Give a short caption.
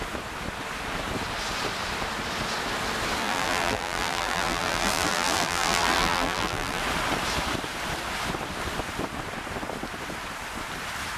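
Floodwater splashing and rushing against the front of a Toyota Land Cruiser as it drives through, with wind buffeting the microphone.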